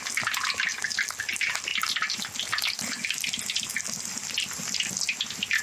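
Hot oil in a large wok bubbling and crackling steadily around a whole chicken wrapped in glutinous rice as it deep-fries, a dense run of quick sharp pops over a hiss.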